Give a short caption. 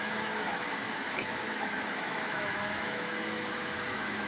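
Upright vacuum cleaner running steadily on carpet, its motor noise topped by a constant high whine.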